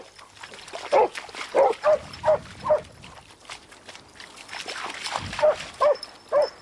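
Dog barking in about ten short, high-pitched yelping barks, irregularly spaced, with a gap in the middle of the run.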